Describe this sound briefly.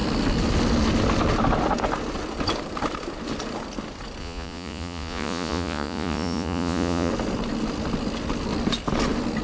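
Riding noise of an electric mountain bike on a trail: wind rushing over the action camera's microphone and tyres rolling, with a few sharp knocks from bumps.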